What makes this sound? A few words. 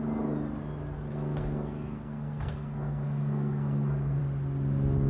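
vehicle engine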